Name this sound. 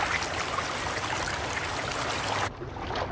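duck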